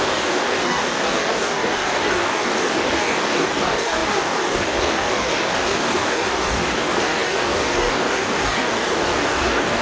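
Steady rush of water in a shallow stream, with people wading and splashing in it.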